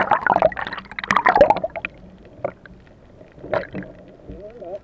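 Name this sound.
underwater bubbles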